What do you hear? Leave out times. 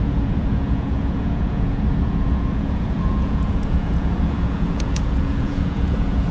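Steady low machinery hum of a cruise ship.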